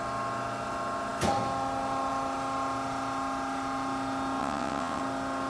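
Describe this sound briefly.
Hyd-Mech S-25A hydraulic horizontal band saw running: a steady electric motor and hydraulic pump hum with several even tones. Sharp clicks and clunks come a few times as the console controls are worked and the saw head is raised, and the hum shifts slightly at some of them.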